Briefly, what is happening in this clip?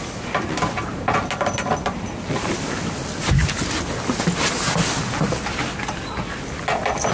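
A series of light knocks and clicks.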